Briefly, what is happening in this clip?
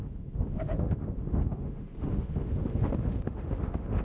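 Wind buffeting the microphone of a camera on a cyclocross bike ridden over bumpy grass, with the bike rattling and knocking over the rough ground.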